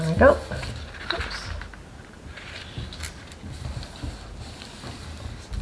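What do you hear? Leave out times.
Sheets of cardstock being handled, folded and pressed flat by hand on a cutting mat: soft paper rustles and small taps scattered through.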